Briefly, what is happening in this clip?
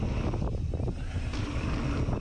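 Wind rushing over the camera microphone on a moving mountain bike, with a steady low rumble from the tyres on the dirt trail and frequent small knocks and rattles from the bike over bumps.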